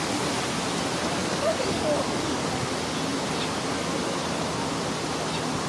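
Steady outdoor background hiss, with two faint short chirps a little over a second in.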